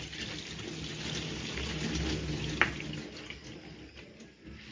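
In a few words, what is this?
fish scaling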